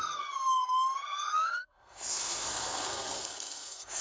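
Ambulance siren sounding one slow wail, its pitch falling then rising again, cut off just before two seconds in. A steady high hiss follows.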